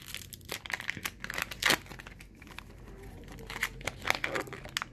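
Foil wrapper of a baseball card pack being torn open and crinkled by hand: a run of crackles, busiest in the first two seconds, thinning out for a moment, then more crinkling near the end.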